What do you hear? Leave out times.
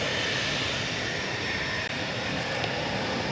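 F-16 fighter jets taxiing, their jet engines running as a steady rushing noise with a high, even whine.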